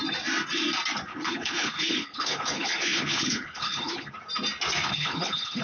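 Old single-cylinder horizontal 'New Shahi' diesel engine running with a slow, regular beat, about two to three beats a second, and metallic clinking and clatter.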